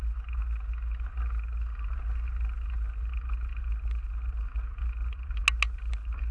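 Steady low rumble of wind and riding noise on a cycling camera's microphone as the bike rolls over rough tarmac, with two or three sharp clicks about five seconds in.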